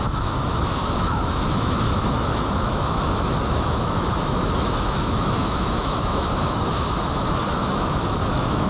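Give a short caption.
Whitewater and wind rushing over a close action-camera microphone as a surfboard rides through a breaking wave.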